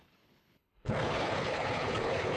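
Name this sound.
compressed gas blast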